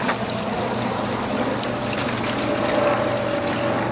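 Water from a pump's discharge hose pouring steadily into a plastic bucket, a continuous splashing rush, with one sharp knock just after the start.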